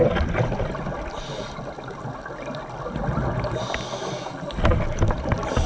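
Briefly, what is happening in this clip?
Scuba diver breathing underwater through a regulator.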